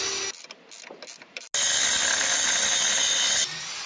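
Cordless drill running: a short run, a quieter pause with a few clicks, then a louder steady stretch as a wide bit bores into wood, dropping to a lower running level near the end.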